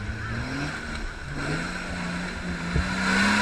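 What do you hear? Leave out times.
A 4x4 SUV's engine revving up and down repeatedly as it ploughs through a deep mud pool, with surges of churning, splashing mud and water.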